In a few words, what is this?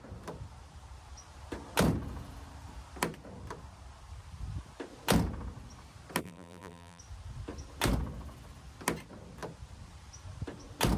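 car door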